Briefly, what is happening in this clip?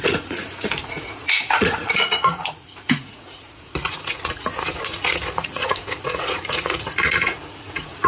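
A spoon clinking and scraping irregularly against a cooking pot, over a light sizzle of spices frying in hot oil.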